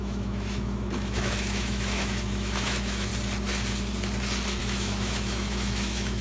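Steady low hum with a faint hiss: room tone, with no distinct event.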